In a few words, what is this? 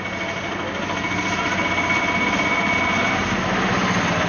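engine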